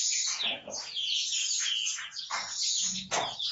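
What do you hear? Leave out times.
Baby monkey giving high-pitched squeaky cries, one after another in quick falling chirps.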